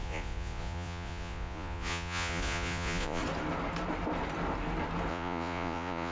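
Soft clicks, taps and rustling of soft biscuits being handled and set down in a glass baking dish, busier from about one and a half seconds in.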